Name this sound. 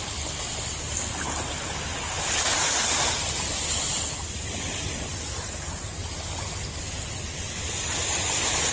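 waves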